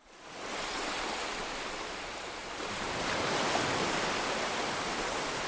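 Steady rushing of ocean surf, fading in about half a second in and swelling slightly midway.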